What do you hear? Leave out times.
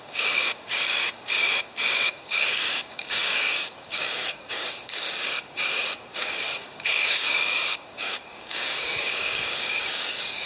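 Aerosol spray-paint can: a quick rattle of the mixing ball as the can is shaken.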